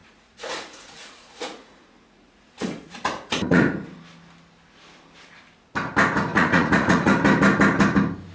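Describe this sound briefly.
Flagstones being laid in mortar: irregular knocks, clacks and scrapes of stone on stone and on the floor.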